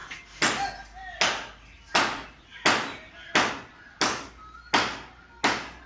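Rhythmic sharp knocking: about nine evenly spaced knocks, a little under a second apart, each dying away over about half a second.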